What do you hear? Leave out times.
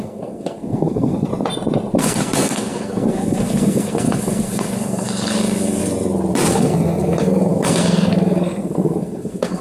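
Aerial fireworks bursting overhead.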